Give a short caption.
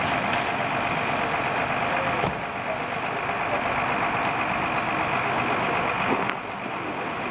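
Fire engine's motor running steadily, driving its pump to feed the hoses: a constant drone with steady whining tones.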